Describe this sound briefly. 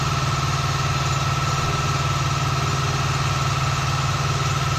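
Deutz-Fahr DX 3.65 tractor's 70 hp diesel engine running steadily under load while driving a Pöttinger NovaDisc 265 disc mower, heard from inside the cab. A steady high whine runs over the deep engine note.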